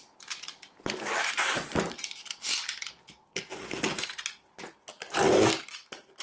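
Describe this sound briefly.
A cardboard box being unpacked by hand: a utility knife slitting the tape, the flaps pulled back, and plastic-wrapped items rustled and lifted out, as a run of irregular scraping, tearing and rustling with sharp knocks among it.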